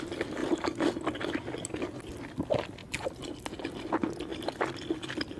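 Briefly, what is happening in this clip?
Close-miked eating of crispy fried chicken: crunchy bites into the batter and chewing, repeated throughout.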